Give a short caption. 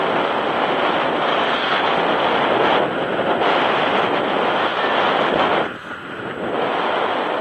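Wind blowing across the microphone.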